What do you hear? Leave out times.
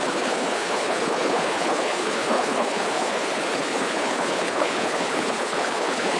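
Swift river rapids rushing over rocks, a steady, unbroken roar of white water.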